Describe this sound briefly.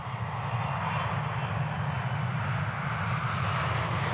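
Boeing 777-300ER's two GE90 turbofans heard on a landing.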